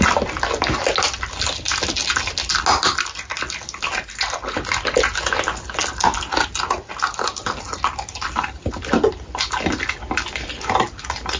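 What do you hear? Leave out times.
Two German Shepherd dogs chewing and crunching food.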